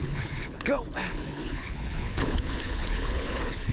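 Downhill mountain bike rolling fast over a dirt trail: steady tyre rumble and wind buffeting the camera microphone, with a few small clicks and rattles from the bike.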